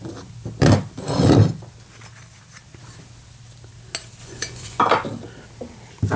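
Metal pieces and tools being handled on a workbench: a click, then two short scraping rubs about half a second in, another a few seconds later, and light metal clinks near the end, over a faint steady shop hum.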